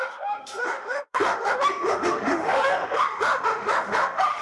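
A pack of dogs barking and yipping over one another, loud and continuous, with a brief break about a second in.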